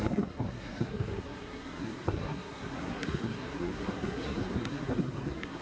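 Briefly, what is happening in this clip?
Cat 907H compact wheel loader's diesel engine running steadily as it drives carrying a long steel pipe on its forks, with wind buffeting the microphone and a few short knocks.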